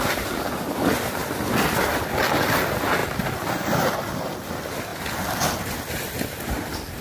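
Snowshoe footsteps crunching in deep snow as a hiker walks past, with a steady hiss of a loaded gear sled being dragged over the snow behind her. The crunches come in an uneven rhythm, loudest about two seconds in.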